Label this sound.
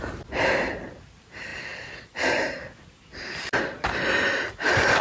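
breathing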